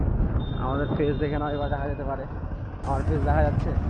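Steady low rumble of a motorbike being ridden along a street, with road and wind noise. Voices talk over it twice.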